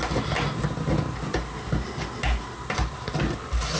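Jigsaw puzzle pieces being handled and set down on a table: scattered faint clicks and taps, with a slightly louder tap about two and a half seconds in.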